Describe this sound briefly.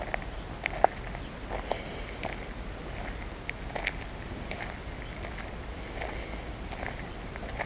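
Footsteps on a gravel track: quiet, irregular crunches and clicks of stones underfoot at a walking pace.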